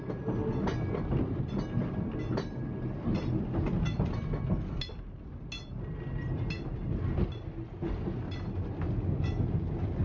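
Vintage Los Angeles Railway streetcar running, heard from inside the car: a steady low rumble with frequent irregular sharp clicks and clacks, and a few brief thin tones.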